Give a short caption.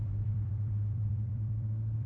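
1970 Pontiac GTO V8 engine running at a steady light cruise, heard from inside the cabin along with road noise.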